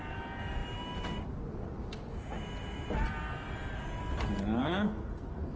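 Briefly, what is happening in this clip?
Electric stair-climbing dolly (ZW7170G) with a washing machine strapped on: its motor whines in runs, with several sharp knocks from the climbing mechanism as it works against the first step.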